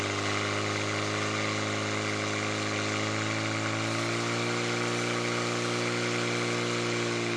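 Portable fire pump's engine running at high throttle under load, driving water through the hoses to the spray nozzles. Its pitch steps up slightly about four seconds in, then falls away near the end as the engine is throttled back.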